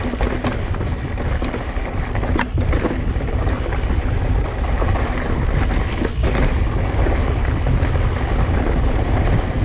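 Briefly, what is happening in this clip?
Mountain bike rolling fast over rocky dirt singletrack, wind rumbling on the microphone, with the tyres crunching and the bike rattling and knocking over rocks throughout.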